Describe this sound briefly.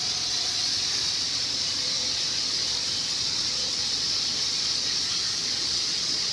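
A steady high-pitched hiss at an even level.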